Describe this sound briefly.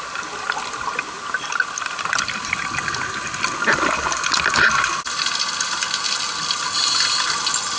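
Underwater scuba-dive sound.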